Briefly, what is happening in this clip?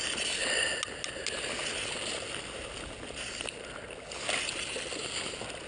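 River water sloshing and gurgling around a wading angler, close to the water surface.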